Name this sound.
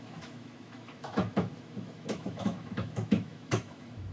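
cabinet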